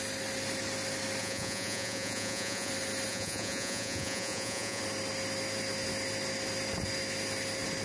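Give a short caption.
Vacuum cleaner running steadily as its hose sucks bingo chips and fluff off a carpet.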